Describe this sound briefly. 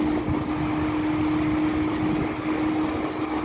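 Wind on the microphone and waves washing over a rocky shore.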